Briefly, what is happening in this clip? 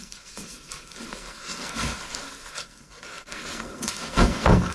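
Building a tarp-and-pole camp bed by hand on a straw floor. Straw, rope and canvas rustle, broken by a series of hard wooden knocks as the poles are moved and set down.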